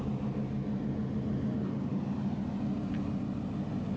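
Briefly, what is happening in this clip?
Mazda RX-7 FD idling steadily, a constant low engine drone from the exhaust with no revving.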